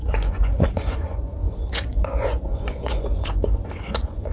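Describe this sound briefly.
Close-miked eating sounds: wet chewing, lip smacks and mouth clicks while eating pork curry and rice by hand.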